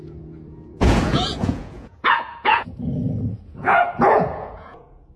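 Dog barking: one longer bark about a second in, then two quick pairs of sharp barks around two and four seconds in.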